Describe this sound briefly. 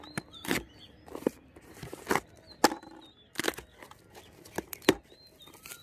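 Packing tape being slit with a knife and ripped off a cardboard shipping box, and the box flaps being pulled open: a string of sharp rips and crackles, about ten in all.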